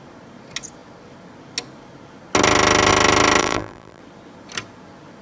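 Black-rumped flameback woodpecker drumming on a wooden window frame at close range: one loud, very rapid drum roll lasting a little over a second, with three single taps spaced around it.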